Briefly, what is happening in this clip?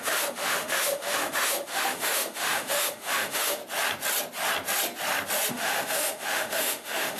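Hand rip saw resawing a pine board to thickness.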